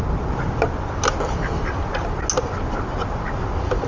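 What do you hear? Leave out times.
Scattered light clicks and ticks from hand work fastening the screw that goes up through the bottom of an EV charge-wand holster bracket, irregular rather than a steady rhythm.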